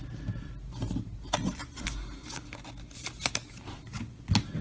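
Trading cards and card-stock packaging being handled: scattered crisp clicks, snaps and light rustles, a few sharper ones near the middle and toward the end.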